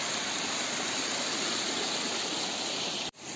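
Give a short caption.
Steady rushing of a fast mountain stream, the glacial nala, as an even noise whose loudness jumps at several abrupt cuts.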